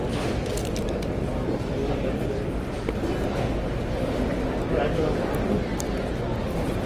neoscenes: Vancouver airport waiting hall
BC, Canada, 4 February 2007